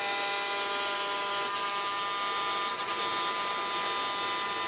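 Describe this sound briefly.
5-axis CNC router's spindle running at high speed, a steady high whine, while its cutter trims a molded part.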